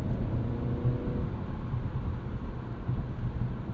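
Steady road and tyre rumble inside the cabin of a 2022 Mercedes-Benz C300 4MATIC cruising at road speed, with a faint engine drone from its 2.0-litre turbocharged four-cylinder during the first second or so.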